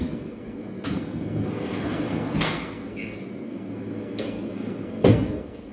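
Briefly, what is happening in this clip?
Scattered sharp knocks and clatter of drywall-finishing tools being handled, over a steady low hum.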